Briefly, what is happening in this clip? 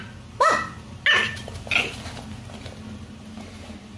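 Small white puppy yapping.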